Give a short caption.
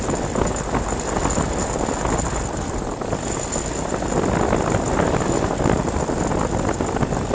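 Motorcycle riding at speed: wind rushing over the microphone mixed with engine and road noise, loud and steady.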